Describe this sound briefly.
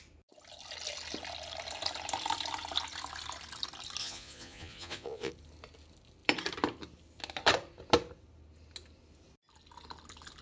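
Liquid pouring and splashing at a Mr. Coffee drip coffee maker.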